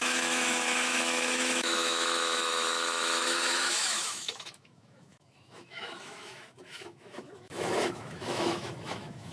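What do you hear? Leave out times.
Electric jigsaw cutting a curve through a pine board.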